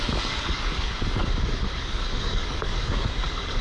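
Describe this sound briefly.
Small ocean waves breaking and washing over the shallow shore, under heavy wind buffeting on the microphone.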